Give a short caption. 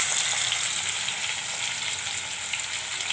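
Potato wedges deep-frying in hot oil in a kadai: a steady sizzle with scattered small crackles.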